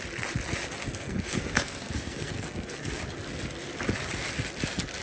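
Plastic bubble mailer crinkling and rustling as it is handled and opened, with irregular crackles throughout.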